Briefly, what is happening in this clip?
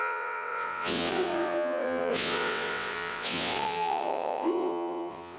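Kendo fencers' long kiai shouts, sliding down in pitch and overlapping, over several sharp cracks of bamboo shinai striking each other and the armour.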